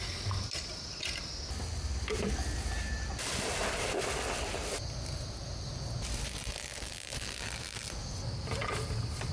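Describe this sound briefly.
A hoe striking and scraping loose, dry soil, with scattered sharp strikes and a few longer scraping passes, over a steady high drone of insects.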